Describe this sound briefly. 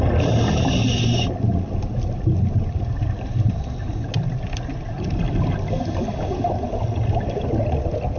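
Scuba diver breathing through a regulator underwater.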